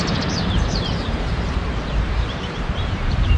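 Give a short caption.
Outdoor songbirds chirping and calling in quick, high notes, over gusty low rumbling of wind on the microphone.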